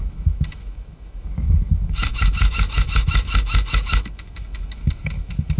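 Airsoft rifle firing a rapid full-auto burst of about two seconds, starting about two seconds in, the shots coming as a fast buzzing rattle; fainter rapid shots follow.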